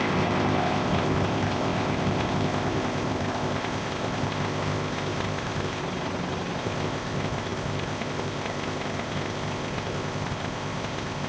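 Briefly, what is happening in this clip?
Large mobile cranes' diesel engines running steadily under load while they hold and swing a suspended railcar, a continuous low throbbing hum.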